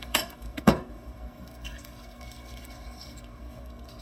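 Two short knocks of kitchenware, ceramic and glass, being handled on a countertop about half a second apart, the second a louder, deeper clunk, over a faint steady low hum.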